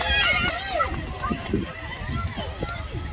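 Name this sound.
voices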